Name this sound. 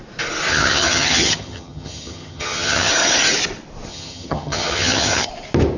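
hand plane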